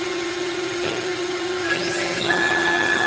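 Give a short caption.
CNC router spindle running with a steady whine while its bit cuts the finishing pass on a wooden relief carving.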